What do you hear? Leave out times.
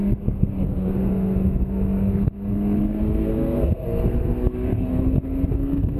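Honda S2000's 2.0-litre four-cylinder engine heard from inside the cabin under hard track driving.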